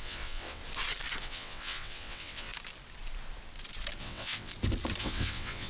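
Light rattling and clicking as the hooked spotted seatrout and tackle are handled on the line, with a low rumble of handling or wind on the microphone from about four and a half seconds in.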